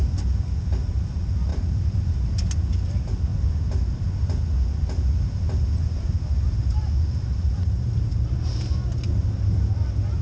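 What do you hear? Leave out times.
Steady low engine rumble heard from inside a dirt late model race car's cockpit.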